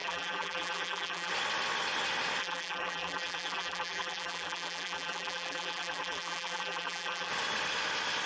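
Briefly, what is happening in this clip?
International Harvester Farmall 706 tractor's engine running steadily at an even speed.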